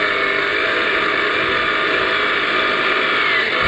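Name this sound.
angle grinder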